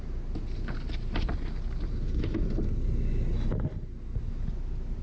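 A steady low rumble, with light crackling rustles of a paper instruction sheet being handled.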